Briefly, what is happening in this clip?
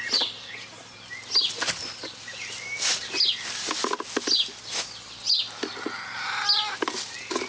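Domestic hens clucking.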